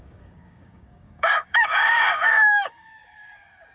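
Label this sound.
rooster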